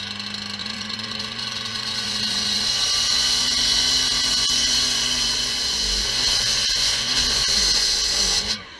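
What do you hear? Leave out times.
Gas-powered cut-off saw cutting across a concrete spillway: the engine running hard under the loud grinding hiss of the blade in concrete.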